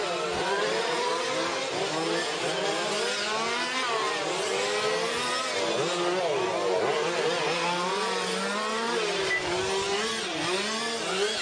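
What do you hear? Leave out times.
Several radio-controlled racing cars running laps together. Their small motors each rise and fall in pitch as they speed up and slow for the corners, the sweeps overlapping without a break.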